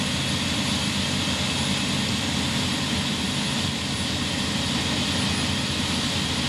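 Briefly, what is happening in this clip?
Claas Lexion 7400 combine harvester running steadily while harvesting barley: a deep, even engine drone under a broad rushing noise, with a thin high whine above it.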